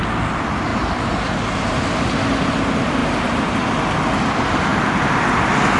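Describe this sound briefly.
Airbus A320neo jet on final approach, its engine noise a steady rush that grows gradually louder as it comes closer.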